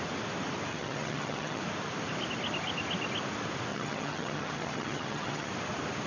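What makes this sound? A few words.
rooster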